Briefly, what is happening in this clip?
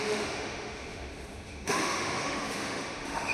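Sounds of badminton play in a large, echoing indoor hall.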